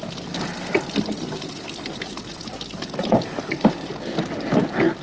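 A couple embracing and kissing: soft rustling of clothes and small wet kissing smacks, scattered and irregular, the loudest about three seconds in, over the faint hiss of an old film soundtrack.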